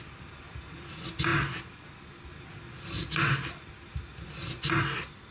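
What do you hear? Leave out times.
Kitchen knife slicing a peeled raw potato on a wooden cutting board: five slow cuts, each a brief crunch through the potato ending in a sharp knock of the blade on the board.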